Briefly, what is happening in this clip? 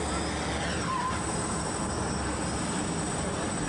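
F-450 quadcopter's brushless motors and propellers buzzing in flight, a steady high whine.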